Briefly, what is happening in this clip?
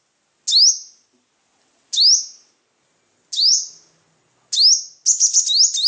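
Caged male sunbird singing.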